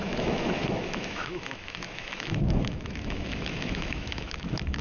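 Heavy rain falling in a thunderstorm, with many sharp drop hits close to the microphone, and a low rumble of thunder swelling about two and a half seconds in.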